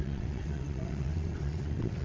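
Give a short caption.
Several large outboard engines on a performance catamaran idling together: a low, steady rumble that throbs slightly.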